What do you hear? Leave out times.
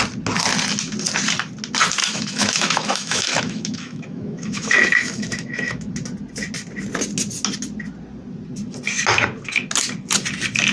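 Close-up crinkling and rustling of clear plastic film and metallic foil being handled and pressed onto a paper journal page, with scattered small taps and clicks.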